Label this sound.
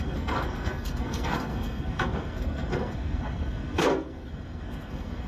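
vehicle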